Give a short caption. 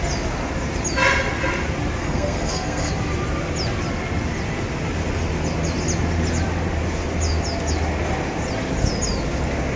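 Small birds chirping: short, high, quick notes repeated irregularly throughout.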